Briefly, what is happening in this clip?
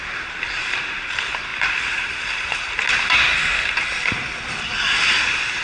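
Ice hockey skate blades scraping and carving on the ice.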